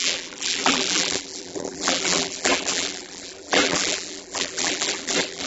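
Rustling and crinkling of a large sheet of foil-faced insulation as it is lifted and bent, with a few sharper crackles.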